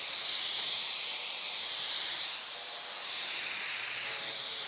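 Compressed-air paint spray gun spraying paint in a steady hiss that wavers slightly as the gun moves along the taped edge.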